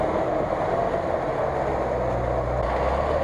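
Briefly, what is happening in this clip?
Engines of several off-road 4x4s, including a GAZ-66 truck and a lifted Jeep Cherokee, running under load and revving as they crawl through snow and mud, one after another.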